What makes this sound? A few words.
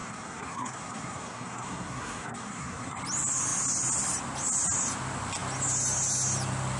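bird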